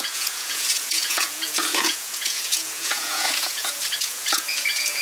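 A ladle stirring and scraping rice grains around inside an aluminium pot, with irregular clicks and scrapes against the metal.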